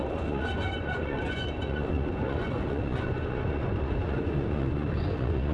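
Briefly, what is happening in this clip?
English Electric Class 20 diesel locomotive hauling coaches past and away, its engine running with a steady high whistle.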